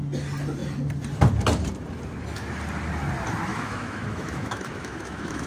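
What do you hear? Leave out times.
Lyon T4 tram standing at a stop with a steady electric hum.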